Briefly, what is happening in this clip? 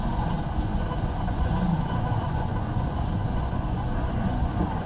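Busy warehouse store ambience: a steady low rumble of shopping trolleys rolling over the concrete floor, mixed with the indistinct hubbub of a crowd of shoppers.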